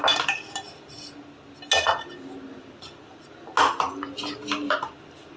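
Stainless-steel kitchen vessels knocking together: three sharp metallic clinks with a brief ring, about two seconds apart, followed by a quick run of lighter taps.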